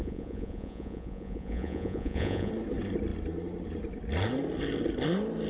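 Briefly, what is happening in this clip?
Chevrolet C6 Corvette's LS2 V8 heard from behind through its quad exhaust.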